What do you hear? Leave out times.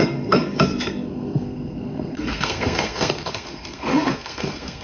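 A run of sharp plastic clicks and knocks as the lid of a travel mug is handled on a stone counter.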